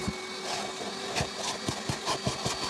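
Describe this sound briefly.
JPT KVC60 industrial wet-and-dry vacuum cleaner running on one of its two motors with a steady hum.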